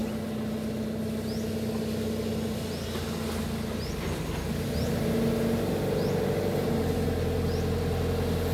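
Diesel engine of a Kato HD450 long-reach excavator running steadily as it works the boom and bucket, a deeper hum coming up about seven seconds in. Faint short high chirps recur over it.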